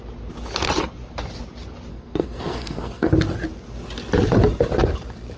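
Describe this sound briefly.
Plastic wrapping crinkling and a cardboard box rustling as a packaged brake caliper is unwrapped by hand, with a few short knocks.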